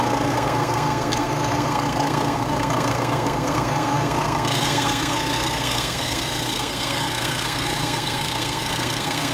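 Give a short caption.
Bench disc sander running steadily while a die-cast metal truck part is ground down against its disc. The grinding rises each time the piece is pressed on.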